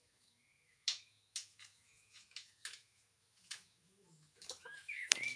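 Mostly quiet, with about eight scattered sharp taps and clicks and faint high bird chirps about half a second in and near the end.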